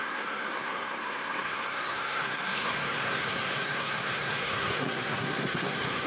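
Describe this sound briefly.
Car engine idling steadily, heard close up in the open engine bay, with a steady hiss above the hum.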